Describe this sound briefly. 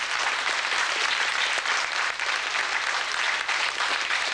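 Audience applauding: a dense, steady round of clapping from many hands.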